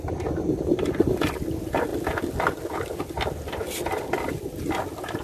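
Wet monofilament gill net being hauled in by hand over the side of a boat: an irregular patter of water dripping and splashing from the mesh, with the netting rustling and crackling as it comes over the gunwale.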